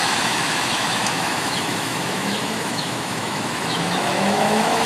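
Oscillating lawn sprinkler spraying water, a steady hiss of spray falling on grass and plants, with a few faint bird chirps. A faint low hum comes in near the end.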